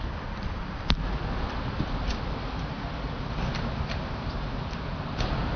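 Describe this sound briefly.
Handling noise from a small camera held in the hand: a steady low rumble with scattered clicks and knocks.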